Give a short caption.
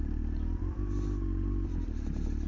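Motorcycle engine running steadily while riding.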